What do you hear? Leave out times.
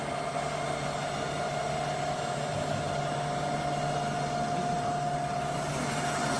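CNC wood sanding and brushing machine running, its motors giving a steady hum with a thin whine.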